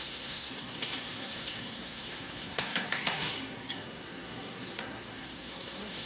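Chopped onions sizzling in hot bacon fat in a stainless steel pan, being stirred with a wooden spoon; a few light knocks come about two and a half seconds in.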